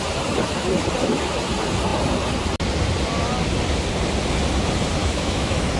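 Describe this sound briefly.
Large waterfall in heavy flow: a loud, steady rush of water crashing down into its plunge pool.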